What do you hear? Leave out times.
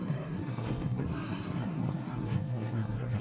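RMC wooden roller coaster train rolling along the brake run with a steady rattling rumble of wheels on track.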